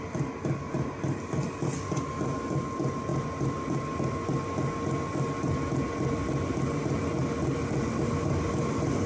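Chinese diesel air heater running at its highest setting: its fuel pump ticks in a fast, even rhythm over the steady whine of the heater's fan. The pump is partly muffled but still noisy.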